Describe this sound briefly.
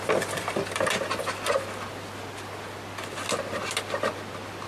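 Paper rustling and crinkling as a paper strip is folded and pressed down over the edge of a chipboard cover by hand, with a few short sharp clicks and taps among the rustle.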